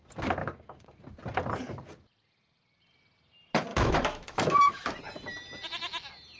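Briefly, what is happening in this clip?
Goat bleating.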